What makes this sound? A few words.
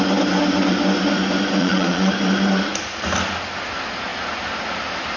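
machine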